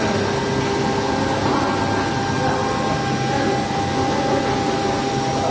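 Large gantry CNC router running while it mills a wooden mould: a steady spindle whine over a continuous rushing noise.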